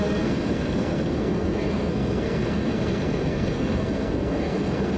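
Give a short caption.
Empty freight flat cars rolling past at speed: a steady rumble of steel wheels on the rails with a faint clickety-clack of wheels over rail joints.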